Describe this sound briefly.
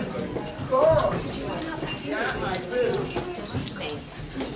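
Several people's voices overlapping indistinctly.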